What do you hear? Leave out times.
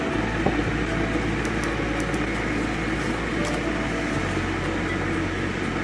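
Steady whirring hum of a running appliance, with a few faint clicks.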